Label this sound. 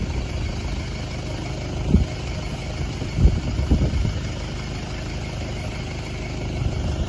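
truck engine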